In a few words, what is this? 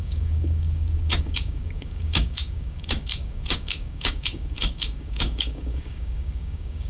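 lighter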